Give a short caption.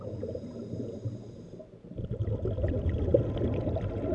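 Scuba diver breathing through a regulator, heard underwater.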